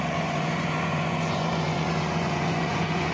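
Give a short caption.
Massey Ferguson 385 tractor's four-cylinder diesel engine running steadily and loud under heavy load, straining to pull an overloaded sugarcane trolley through loose sand.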